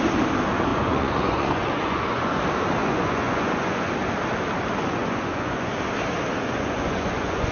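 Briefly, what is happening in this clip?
Surf washing up a sandy beach, a steady rush of small waves with some wind on the microphone.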